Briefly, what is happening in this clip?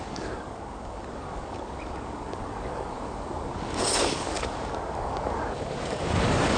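Wind rumbling on the microphone.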